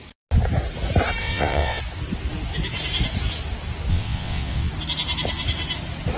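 A few short animal calls over a low rumble: one pitched cry about a second in, then two higher, rapidly pulsing calls a couple of seconds apart. The sound drops out for a moment near the start.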